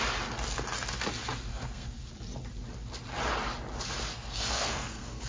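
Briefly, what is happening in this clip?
A sponge squeezed and plunged by hand in a basin of thick soap suds: wet squishing with crackling foam, in several swells as it is pressed and worked about.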